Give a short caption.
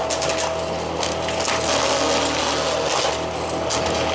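Cordless upright vacuum running over thick carpet with a steady hum and a tone that keeps breaking up, while coins it sucks up clink and rattle through it in many sharp clicks.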